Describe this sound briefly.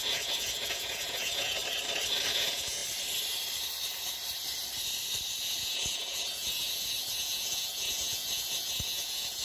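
Steam cleaner jetting steam over an engine.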